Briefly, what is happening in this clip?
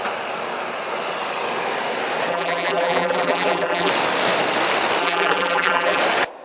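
Tractor clearing snow with a front-mounted diagonal plough as it approaches: a dense rush of engine noise and snow being pushed and thrown off the blade, growing louder as it nears.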